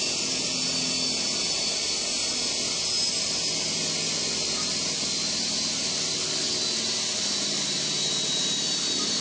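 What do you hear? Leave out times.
MS Bead Mill 1L type B, a horizontal lab bead mill, running: a steady machine whine with several high steady tones over a noisy hum.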